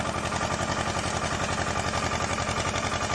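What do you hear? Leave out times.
Tractor engine running steadily with a fast, even chugging pulse while pulling a ginger seed planter, with a steady thin whine over it.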